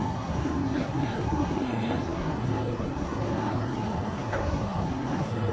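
Induction melting furnace running at full power (75 kW) with copper melting in its crucible: a steady roar with a constant high tone over it.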